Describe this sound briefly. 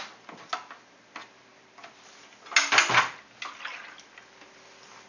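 Dishes and glassware clinking and knocking as they are handled and set down.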